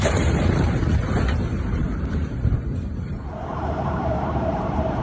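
Amateur phone recording of the huge ammonium nitrate explosion at Beirut's port: a sharp blast just after the start, then continuous loud rumbling and roaring. A steady tone comes in about three and a half seconds in.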